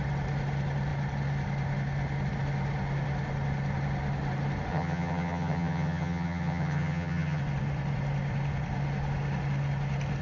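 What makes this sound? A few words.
motorcycle engine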